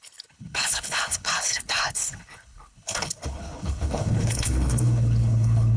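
Keys rattle in the ignition, then about three seconds in the pickup truck's engine is cranked, catches and settles into a steady idle. The truck is hard to start, which the owner puts down to a failing fuel pump.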